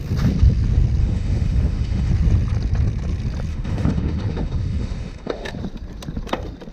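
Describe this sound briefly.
Mountain bike riding a forest trail: a steady rolling rumble from the tyres on the dirt, with frequent rattles and clicks from the bike over bumps.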